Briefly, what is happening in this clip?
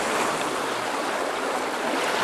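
Small sea waves washing onto the shore.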